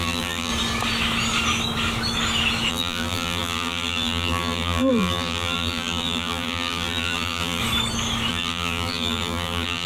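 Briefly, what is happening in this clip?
Small birds chirping continuously over a steady low hum.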